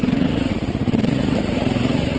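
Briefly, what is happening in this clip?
KTM EXC enduro dirt bike engine running under load as the bike is ridden, its revs rising and falling with the throttle.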